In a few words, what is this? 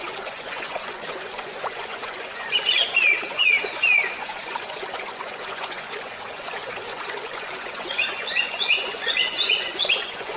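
animal calls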